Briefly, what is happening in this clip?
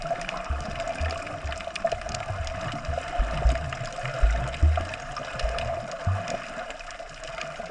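Underwater sound picked up by a submerged camera.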